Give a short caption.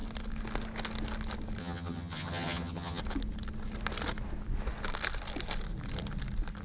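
Handling noise of soft-plastic bait packs being rummaged through in a tackle bag: irregular crinkling, rustling and clicking over a low rumble.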